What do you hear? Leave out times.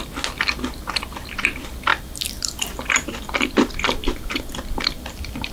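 Close-miked biting and chewing of chocolate chip brownie topped with black sesame ice cream: a steady stream of irregular mouth clicks and chewing sounds, louder in a few stretches.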